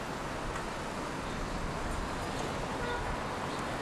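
Steady, even background noise, a rushing hiss with no distinct events in it.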